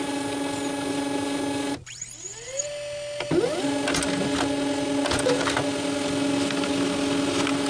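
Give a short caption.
Steady mechanical whirring, a small motor's hum with scattered clicks.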